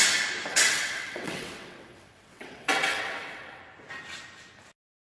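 Steel fencing blades clashing: three loud strikes and a softer one near the end, each ringing out with a long echo in a large, empty hall, then the sound cuts off abruptly.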